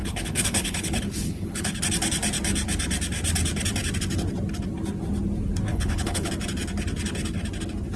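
Thin black felt-tip marker scratching faintly on paper in quick, steady back-and-forth strokes while a small area is filled in.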